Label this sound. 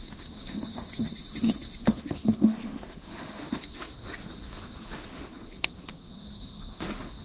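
cat eating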